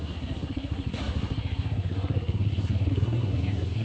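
Motorcycle engine running close by with a rapid, even low pulsing, growing louder over the last couple of seconds.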